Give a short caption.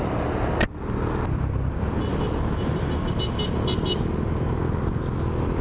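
Wind buffeting the microphone and road noise on a moving motorcycle.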